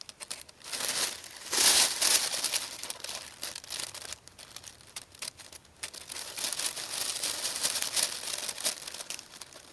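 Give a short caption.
Thin printed sewing-pattern paper crinkling and rustling in irregular spells as it is handled and cut out with scissors.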